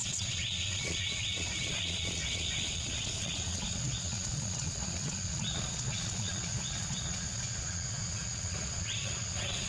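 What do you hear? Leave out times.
Natural outdoor ambience: a steady high insect drone.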